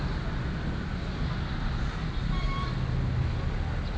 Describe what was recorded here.
Walking in the Park, Traffic sound, The plane flew through, sound of birds